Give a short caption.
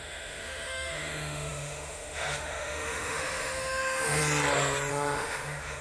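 Lynx Oxy 2 micro RC helicopter flying: the electric motor whine and rotor buzz run steadily and swell louder several times as it manoeuvres, with the pitch briefly dipping and recovering at the loudest swells.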